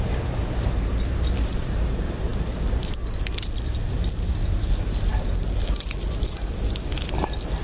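Wind buffeting an action camera's microphone with a steady low rumble. From about two and a half seconds in come light, scattered clicks and rattles of handled fishing tackle.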